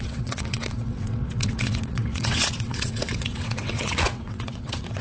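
Donruss basketball card pack's glossy wrapper crinkling as it is torn and peeled back by hand, with one sharp click a little after four seconds in.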